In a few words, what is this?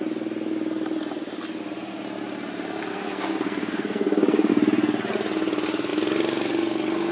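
engine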